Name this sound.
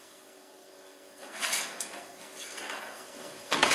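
cast iron skillet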